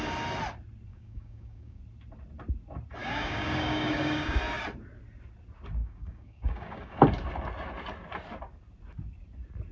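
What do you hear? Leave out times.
Cordless drill driving hinge screws into a cabinet.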